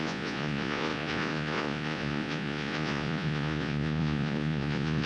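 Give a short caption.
Steady rain falling and striking a window pane, with scattered sharp drop ticks.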